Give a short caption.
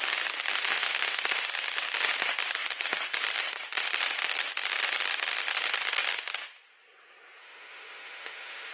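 200-gram peacock fountain firework spraying sparks.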